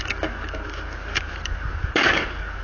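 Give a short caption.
Sharp metallic clicks as 12-gauge shells are pushed one by one into the magazine of a Panzer Arms M4 semi-automatic shotgun.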